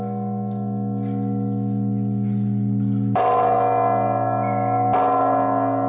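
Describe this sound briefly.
Large Orthodox blagovest bell of about two tons, rung by its clapper on a pulled rope.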